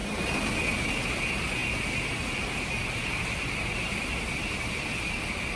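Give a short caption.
Tokaido Shinkansen bullet train passing through the station at speed without stopping.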